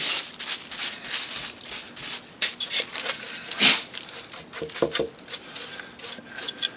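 A stiff paintbrush scratching and scuffing in irregular strokes over a rough plaster rock casting as brown paint is dry-brushed on, with one louder scuff about three and a half seconds in.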